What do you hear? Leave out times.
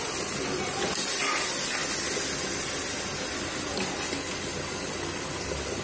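Spiced masala paste sizzling steadily in a metal cooking pot as raw chicken pieces go in, with a few clattering knocks of the pieces and spatula against the pot.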